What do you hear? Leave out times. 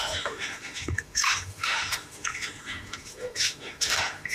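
Soft, irregular crunching and scraping as a spoon turns raw cabbage leaves in a steel pan, with the odd click of the spoon on the metal.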